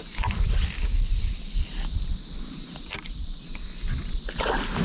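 A steady, high-pitched drone of insects over a low outdoor rumble, broken by two sharp clicks, one just after the start and one about three seconds in.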